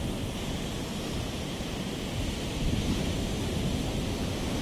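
Ocean surf washing onto the beach, a steady rushing noise with wind buffeting the microphone.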